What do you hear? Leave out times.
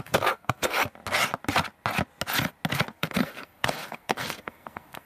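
A metal spoon scraping and knocking against a black plastic takeout container as thick hashed beef sauce is scraped out of it.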